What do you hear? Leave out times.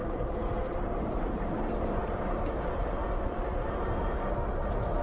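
Riding sound of a Sondors MadMods electric moped on the move: wind rushing over the microphone and tyre noise, under a steady electric-motor whine that drifts slightly in pitch. A few sharp clicks from bumps.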